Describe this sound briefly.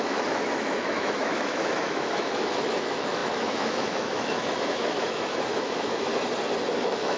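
Empty covered hopper cars of a long freight train rolling past at speed: a steady noise of steel wheels on the rails that keeps on without a break.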